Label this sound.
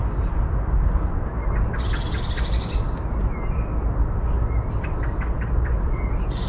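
birds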